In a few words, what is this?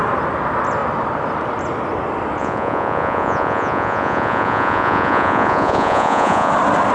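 jet airliner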